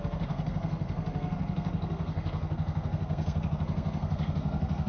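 Bajaj Maxima Z auto-rickshaw engine idling steadily, with an even, rapid pulsing beat.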